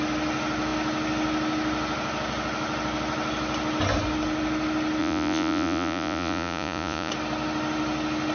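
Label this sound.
garbage truck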